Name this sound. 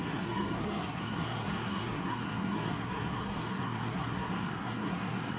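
diesel engine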